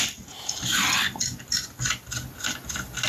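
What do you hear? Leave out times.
Small screwdriver and fingers working the screws of a laptop motherboard's metal heatsink: a run of sharp little metallic clicks with a couple of brief scraping rubs.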